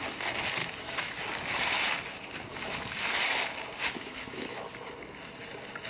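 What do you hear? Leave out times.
Footsteps rustling through dry fallen leaves, irregular.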